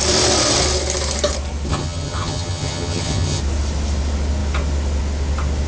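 Industrial lockstitch sewing machine stitching a seam through suit fabric, louder for about a second near the start, then running on steadily with a constant low hum.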